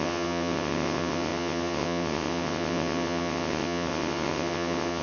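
Link-Belt excavator's diesel engine running steadily at idle.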